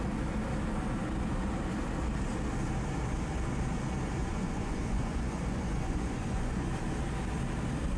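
Sonofresco 1 kg Profile fluid-bed coffee roaster running its blower at the start of a roast, hot air churning the green beans in the glass roasting chamber: a loud, steady rush of air.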